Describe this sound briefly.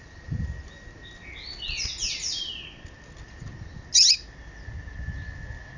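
Female papa-capim (seedeater) calling.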